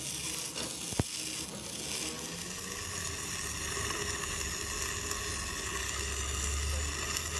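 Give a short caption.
Electric arc welding crackling and hissing on the steel trunnion shaft.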